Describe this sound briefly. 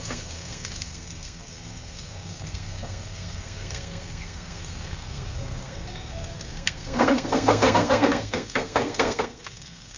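Diced aromatics sizzling in oil in a nonstick frying pan over a gas burner, a steady hiss.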